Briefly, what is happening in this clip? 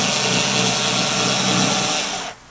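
Bosch IXO cordless screwdriver with its cutter attachment running as it cuts cotton fabric.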